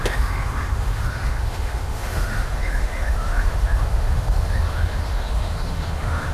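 Domestic geese and ducks calling, scattered short honks and quacks, over a low steady rumble.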